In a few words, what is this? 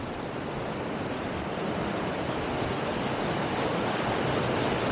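waterfall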